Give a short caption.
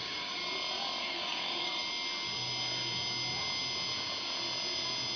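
Electric motor spinning at a steady high speed: a constant whine made of several steady high tones.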